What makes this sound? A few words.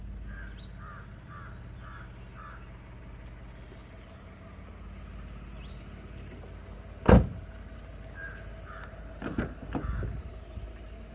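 car engine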